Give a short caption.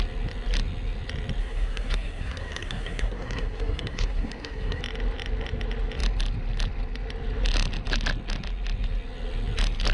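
Wind rushing over the bike-mounted camera's microphone and tyre noise on the asphalt as a road bike coasts downhill at speed.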